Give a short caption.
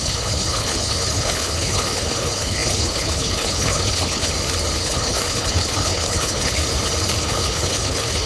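Tea kettle whistling with a wavering, slowly rising pitch.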